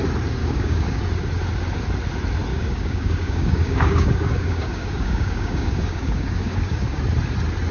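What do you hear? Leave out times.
Bobcat E35 mini excavator's diesel engine running steadily as the operator works the arm, with water rushing through the breached beaver dam.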